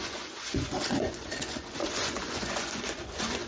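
Packaging being handled as a boxed candle is packed back into its box: rustling with a string of light, irregular taps and knocks.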